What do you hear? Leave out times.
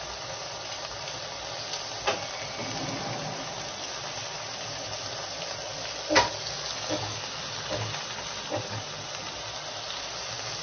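Thin pork slices sizzling in hot oil in a frying pan: a steady hiss with a few sharp pops.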